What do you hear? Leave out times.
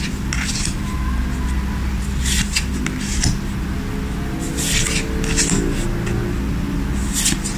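Magic: The Gathering cards sliding against one another as a hand flips through a small stack one card at a time.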